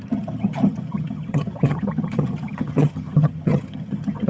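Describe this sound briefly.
Quail pecking and scratching at sandy ground and cardboard.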